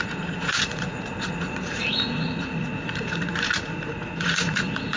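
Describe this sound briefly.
Flat plastic strap strips being threaded and tucked through a woven mat by hand, giving irregular sharp clicks and crinkles.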